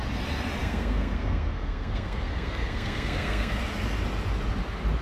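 Road traffic noise: a vehicle passing, swelling and then fading over a few seconds, over a steady low rumble of wind on the microphone.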